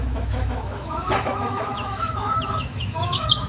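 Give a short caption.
Young chicken calling while it is held.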